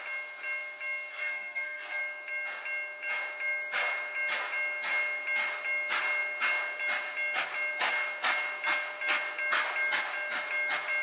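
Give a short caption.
C38-class steam locomotive 3801 working toward the listener, its exhaust beats coming in a quick, even rhythm and growing louder as it approaches. A steady high tone of several notes sounds beneath the beats.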